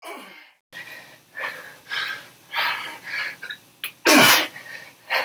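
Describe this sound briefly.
A man breathing hard with effort during push-ups.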